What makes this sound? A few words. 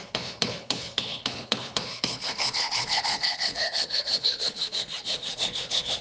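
hand saw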